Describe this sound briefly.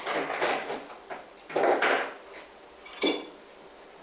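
Three short bursts of rustling, clattering handling noise.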